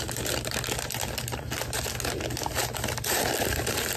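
A paper gift bag crinkling and rustling as it is opened by hand: a dense crackle that grows louder about three seconds in.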